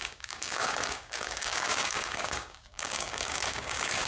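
Clear plastic packaging crinkling in the hands: a packet of small bagged diamond-painting drills is handled in irregular rustling bursts, with a brief lull about three-quarters of the way through.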